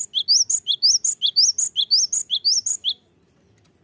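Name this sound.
tit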